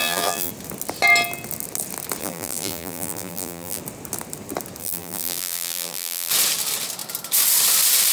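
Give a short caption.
Farmyard poultry calling.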